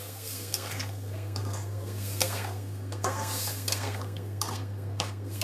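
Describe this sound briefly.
Brinjal and tomato curry sizzling and hissing in a wide metal pan just after water has been poured onto the hot masala.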